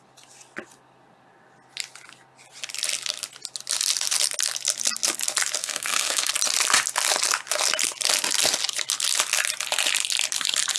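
Plastic wrapper of a trading-card pack being crinkled and torn open by hand: a dense crackling that starts about two and a half seconds in, after a few faint clicks.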